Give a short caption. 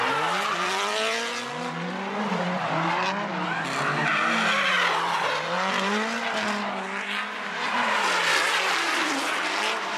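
Drift cars sliding with their tyres squealing and engines revving hard, the engine pitch rising and falling over and over as the throttle is worked through the slide.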